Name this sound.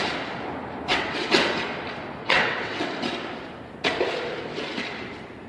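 impacts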